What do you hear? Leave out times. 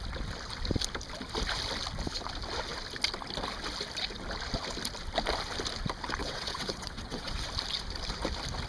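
Water slapping and lapping against a moving kayak's hull in small irregular splashes, with wind buffeting the microphone.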